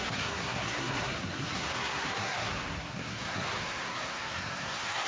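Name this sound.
ocean waves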